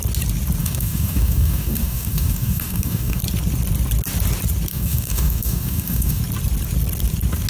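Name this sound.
wood fire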